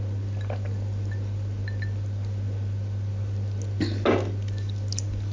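A drinking glass set down on a table, making one sharp knock about four seconds in, over a steady low hum.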